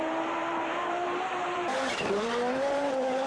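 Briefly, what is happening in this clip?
Audi Quattro S1 Group B rally car's turbocharged five-cylinder engine at full racing revs, its pitch climbing and dropping again and again with throttle and gear changes.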